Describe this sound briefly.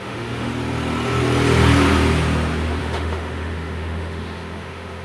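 A motor vehicle passing by on the street.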